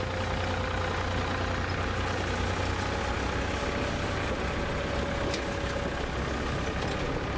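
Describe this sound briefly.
Tractor engines running steadily under load: a small vintage tractor, chained in front, helps a larger tractor pull a potato harvester through the soil.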